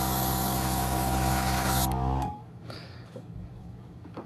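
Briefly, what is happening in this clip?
Small airbrush compressor motor humming while the Master Airbrush G22 sprays with a high hiss of air.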